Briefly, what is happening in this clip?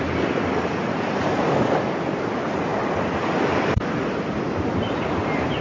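Ocean surf washing on a beach: a steady rushing noise that swells and eases, broken by a few brief dropouts.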